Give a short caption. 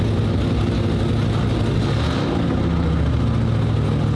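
Big-block Mopar 440 V8 stroked to 512 cubic inches, with a flat-tappet cam and a carburettor, running on an engine dyno.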